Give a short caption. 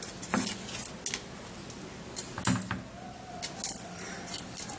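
Garlic cloves being peeled by hand and dropped into a plastic blender cup: scattered small clicks, taps and rustles.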